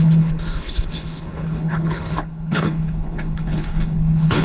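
Scattered footsteps with small knocks and scrapes in an empty room, over a steady low hum, with a louder scrape near the end.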